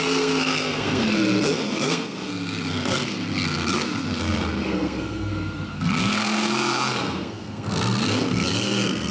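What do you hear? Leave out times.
Monster truck engine revving hard, its pitch climbing and falling again and again as the truck is driven around the track.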